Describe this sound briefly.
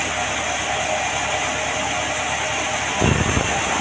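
Sawmill saw running steadily and cutting through red meranti timber as the beam is fed along the roller table, with a steady whine over the noise of the cut.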